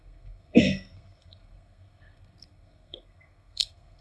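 Plastic Lego pieces clicking and knocking as they are handled on the table: two louder sharp clicks near the start, then two fainter ones about three and nearly four seconds in.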